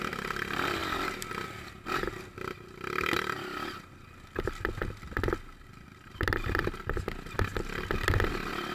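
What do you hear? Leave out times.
Off-road motorcycle engine running at low revs and rising and falling with the throttle while the bike climbs a rocky trail, with frequent sharp knocks and clatter from rocks and the bike's suspension.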